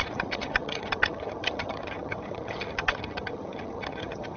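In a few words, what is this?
tripod handle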